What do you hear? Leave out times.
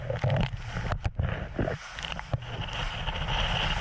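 Wind buffeting the microphone and water rushing and spraying along the hull of a small powerboat running fast through rough, confused seas.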